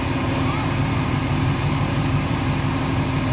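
Dodge Challenger R/T Shaker's 5.7-litre HEMI V8 idling steadily.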